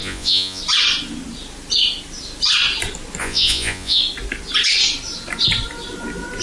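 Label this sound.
bird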